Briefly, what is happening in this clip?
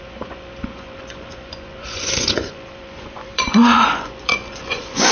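Slurping sips of hot noodle-soup broth from a metal spoon, several short slurps spread out.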